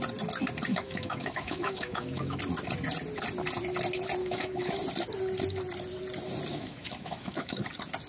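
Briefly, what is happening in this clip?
Chrouk Kandorl piglets suckling at a nursing sow: a fast, continuous run of small smacking clicks, with a few low pig grunts now and then.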